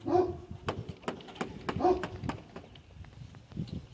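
A dog barks twice, about a second and a half apart, among scattered sharp clicks.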